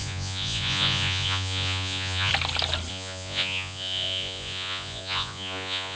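Chopped taro leaves being swished in a steel bowl of water and lifted out by hand: irregular splashing and dripping water with the rustle of wet leaves.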